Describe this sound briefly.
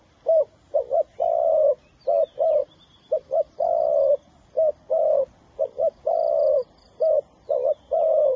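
Spotted doves cooing: a long run of short, low coos in quick succession, broken by a couple of short pauses late on.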